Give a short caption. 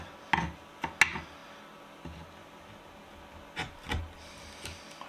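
A hand chisel paring and scraping into old, dry, weathered wood, notching out a recess. It makes irregular short scrapes and sharp cracks as fibres split and chips break away.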